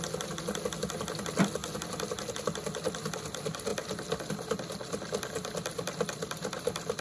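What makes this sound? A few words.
toy washing machine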